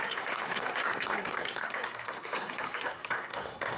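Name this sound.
audience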